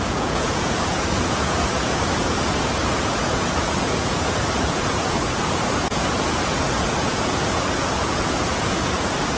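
Steady, even rushing noise at a constant level, without pitch or rhythm.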